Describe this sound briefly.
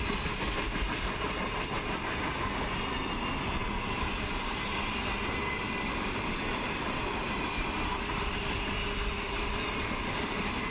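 Long freight train passing.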